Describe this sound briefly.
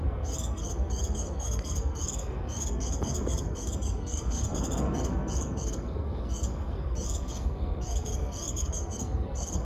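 A dense, high-pitched chorus of rapid chirping phrases that repeat with short gaps, over a steady low rumble.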